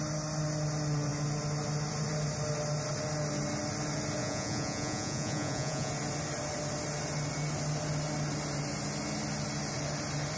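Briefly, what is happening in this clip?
New Holland FR9060 self-propelled forage harvester at work.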